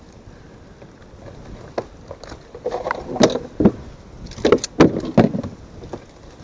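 Several sharp knocks and thuds of things being handled in a small boat, against the deck and a plastic cooler box, bunched between about two and a half and five and a half seconds in and loudest about four and a half seconds in.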